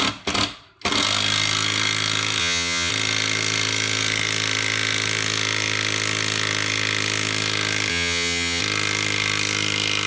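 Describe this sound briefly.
Greenworks 24V brushless impact driver hammering under heavy load as it drives a large lag bolt with a 3/4-inch head into a 4x4 of lumber without a pilot hole.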